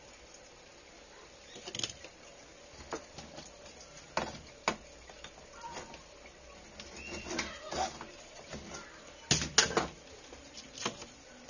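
Scattered light clicks and knocks of tools and parts being handled on a workbench, about eight in all, the loudest cluster near the end, over a low steady room hum.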